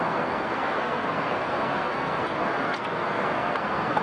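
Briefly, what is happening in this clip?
Steady rushing of river water, an even hiss with no rhythm or change.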